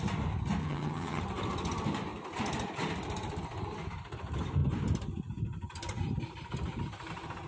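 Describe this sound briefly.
Diesel engines of a Mahindra tractor and a JCB 3DX backhoe loader running.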